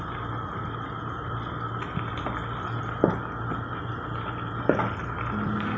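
Broth with chicken feet and glass noodles bubbling at a boil in a frying pan while a wooden spoon stirs it, with two sharp knocks of the spoon against the pan about two and a half and four and a half seconds in.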